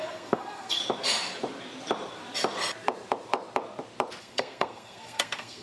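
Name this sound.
kitchen utensils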